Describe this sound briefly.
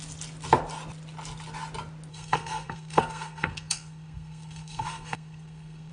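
Kitchen cookware sounds.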